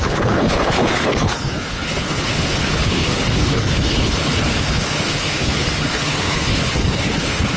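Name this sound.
scooter engine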